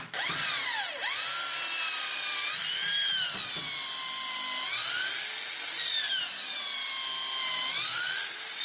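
Electric drill with a spade bit boring into a wooden board. After a couple of short trigger bursts, the motor runs steadily for about nine seconds, its whine dropping in pitch as the bit bites into the wood and climbing back as the load eases. It cuts off suddenly near the end.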